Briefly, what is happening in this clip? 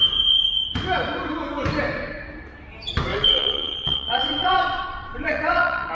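Basketball bouncing on a wooden gym floor a few times, under the shouting of teenage players, with the hall's echo.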